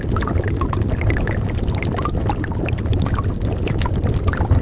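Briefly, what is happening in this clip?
Steady bubbling of liquid in a cauldron, with many small pops scattered throughout over a low, even rumble.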